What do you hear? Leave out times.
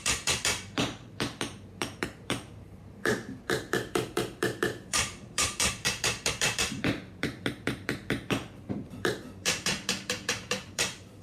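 A child drumming with a thin stick on a wooden tabletop.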